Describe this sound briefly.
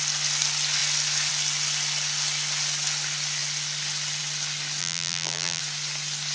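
Marinated anchovies sizzling in hot oil in a non-stick frying pan.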